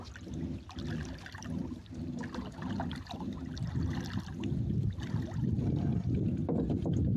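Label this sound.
water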